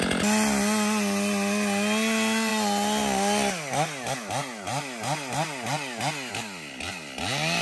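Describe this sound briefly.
Chainsaw cutting a deep face notch into a dead snag. It runs at full throttle, drops back and revs up again several times.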